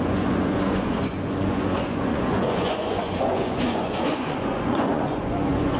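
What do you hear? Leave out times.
Steady machine hum and rumble of a metal workshop, with scattered light metallic clinks and knocks from parts being handled.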